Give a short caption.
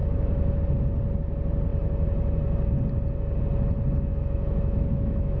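Cabin noise of a MAZ-206.945 city bus running at a steady speed: a low drivetrain rumble with one steady whine.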